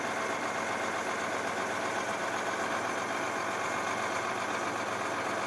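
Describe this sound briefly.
1995 Freightliner FL80 dump truck's diesel engine idling steadily while the raised dump body is lowered.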